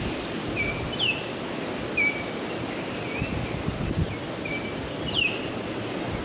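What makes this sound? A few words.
bird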